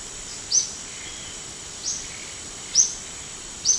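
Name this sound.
bird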